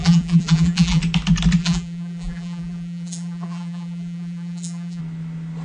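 Computer keyboard being typed on in a quick run of keystrokes that stops about one and a half seconds in. A steady low hum continues underneath, with a few faint clicks later on.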